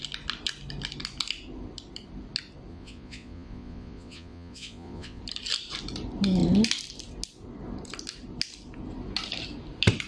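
A butter wrapper crinkling and rustling as it is peeled off a block of butter by hand, in irregular short crackles.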